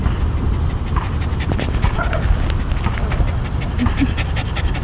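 A young puppy panting in quick, rhythmic breaths, with a steady low rumble on the microphone underneath.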